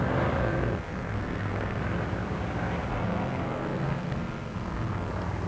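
Steady low engine drone with a hiss above it, unchanging throughout, and a couple of faint clicks in the second half.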